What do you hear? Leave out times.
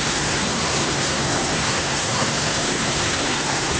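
Waterfall: a steady rush of falling water with a strong hiss, unchanging throughout.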